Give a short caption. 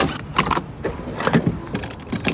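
Car refuelling handled at the filler: the plastic fuel cap being worked off and a gas pump nozzle put into the filler neck, heard as a run of irregular clicks and clunks.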